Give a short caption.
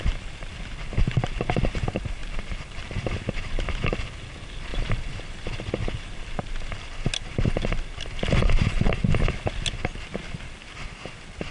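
Mountain bike riding over a rough dirt trail: irregular knocks and rattles as the bike jolts over bumps, over a low rumble of tyres on dirt.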